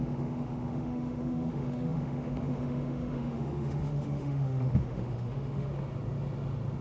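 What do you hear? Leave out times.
Boat motor running steadily.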